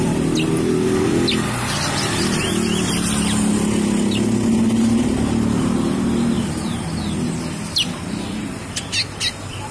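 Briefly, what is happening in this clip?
Young chestnut-bellied seed finch (curió) giving short, sharp notes: a few scattered.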